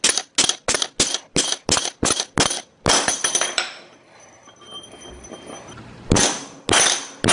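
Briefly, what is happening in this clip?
Sharp metal blows on a bent steel wheelbarrow axle shaft as it is being straightened on a concrete floor.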